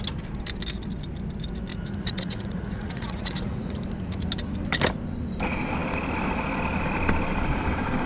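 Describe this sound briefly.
Light metallic ticks and taps.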